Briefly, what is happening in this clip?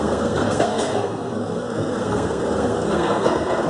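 Abattoir machinery running steadily.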